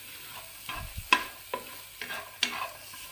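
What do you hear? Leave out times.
Spatula scraping and tapping against a non-stick frying pan, stirring sliced shallots and garlic sautéed dry without oil, in quick irregular strokes.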